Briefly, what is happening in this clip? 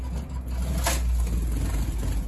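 Gouldian and zebra finches splashing and fluttering in a plastic clip-on bird bath, in many short bursts, with scattered finch chirps.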